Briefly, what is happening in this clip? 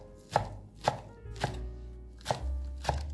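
Chef's knife chopping green onions on a wooden cutting board.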